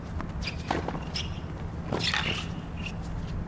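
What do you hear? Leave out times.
Tennis rally.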